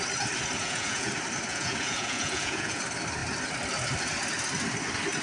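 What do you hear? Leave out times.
Eicher tractor's diesel engine running steadily under load, driving a front-mounted reaper that is cutting standing wheat, with the cutter bar's clatter mixed into the engine noise.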